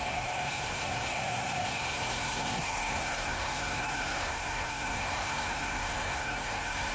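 Split-system heat pump outdoor unit running with a steady, even hum.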